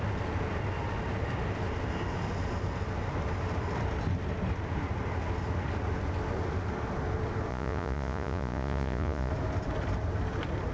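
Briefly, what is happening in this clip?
Amtrak Northeast Regional passenger train running at speed, heard from on board: a steady low rumble of wheels on rail with a few faint clicks scattered through it.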